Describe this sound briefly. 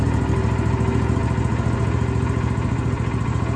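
Wood-Mizer LT40 band sawmill running steadily as its blade cuts through an oak log.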